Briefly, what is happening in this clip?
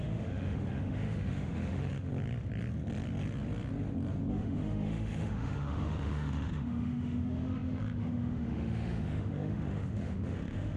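Several quad bike (ATV) engines running and revving as they circle on a dirt field, their pitch rising and falling.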